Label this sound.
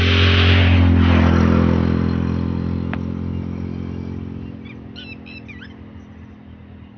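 vehicle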